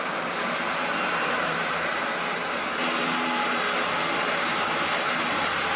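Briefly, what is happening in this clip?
Maytag WindTunnel bagless twin-chamber upright vacuum cleaner running steadily as it is pushed over the floor.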